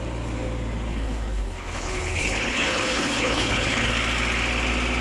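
Heavy vehicle engine running steadily close by; about one and a half seconds in its sound changes and a hiss joins it.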